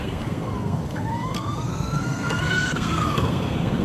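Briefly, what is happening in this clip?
RC cars' motors whining as the cars drive across the lot.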